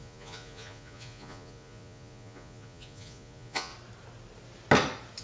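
Close-miked chewing with faint small mouth and food clicks, while sauce is squeezed onto rice in a foam take-out container. A sharp knock about five seconds in is the loudest sound.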